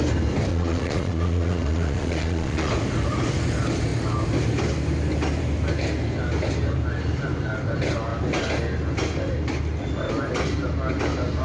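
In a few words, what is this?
train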